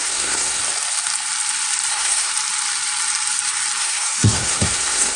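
Onion-and-tomato masala with freshly added ground spices sizzling in a nonstick frying pan, a steady hiss. A couple of soft knocks about four and a half seconds in.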